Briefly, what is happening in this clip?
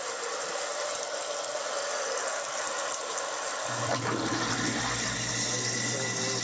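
Tap water running steadily into a kitchen sink and down the just-snaked drain.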